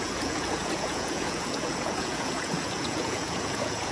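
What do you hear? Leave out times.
River water flowing steadily, a constant even rush.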